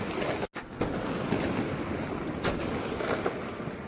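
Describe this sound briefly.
Fireworks exploding.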